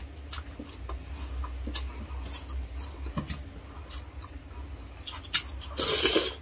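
Chewing and eating sounds from a meal of beef pares, with scattered small clicks and a louder noisy burst about six seconds in, over a steady low hum.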